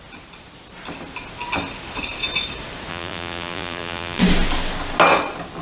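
A wire whisk and ceramic crockery scraping and clinking as cocoa powder is tipped into a bowl of batter and stirred. There is faint scraping from about a second in, then a louder clatter of knocks and clinks about four and a half to five and a half seconds in.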